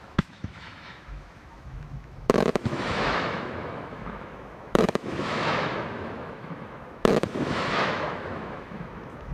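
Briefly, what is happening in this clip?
Daytime fireworks: aerial shells bursting in a string of loud bangs, each trailing off in an echo.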